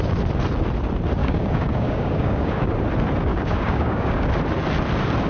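Steady rumble of road and wind noise inside a moving car.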